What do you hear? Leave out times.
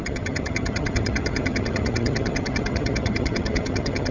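A steady low hum with a rapid, even ticking over it, like a small machine running, growing slowly louder.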